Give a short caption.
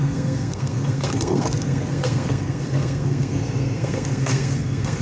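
Shop ambience.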